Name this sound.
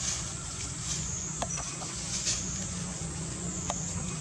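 insects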